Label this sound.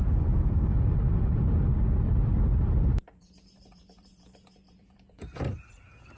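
rushing noise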